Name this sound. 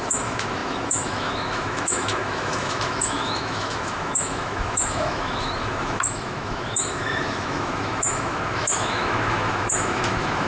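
bird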